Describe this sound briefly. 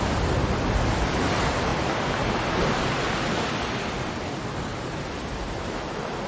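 Ocean waves washing in.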